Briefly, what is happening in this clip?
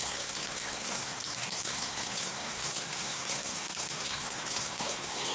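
Steady rain falling, with many small drop ticks.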